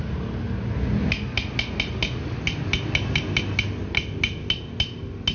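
Hammer tapping repeatedly on the seized connecting rod of an electric demolition hammer, each blow a sharp metallic clink with a short ring. There are about twenty blows in quick runs of three to five, beginning a little over half a second in. The rod is being knocked loose after seizing on a dried-out needle bearing.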